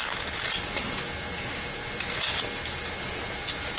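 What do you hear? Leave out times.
Carving knife with a ground-down Mora laminated carbon-steel blade slicing small chips off basswood. About six quiet, short cuts are scattered through the stretch.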